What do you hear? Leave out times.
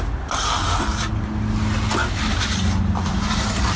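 Steel plastering trowel scraping over wet stucco on a wall in repeated strokes as the mud is spread and smoothed, over a steady low rumble.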